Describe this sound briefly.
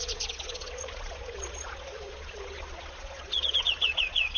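Birds singing over steadily running stream water.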